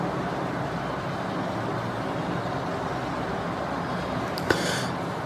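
Steady background noise: a low hum with a hiss over it, and one short click just before the end.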